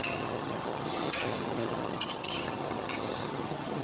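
Ratchet wrench clicking in short spells with light metal clinks as the main-cap side bolts of an aluminum V8 engine block are loosened.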